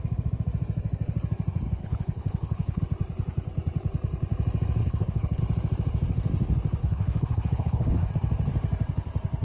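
The Hammerhead GTS 150 go-kart's 149cc air-cooled single-cylinder four-stroke engine running at idle, a steady rapid pulse, a little louder around the middle.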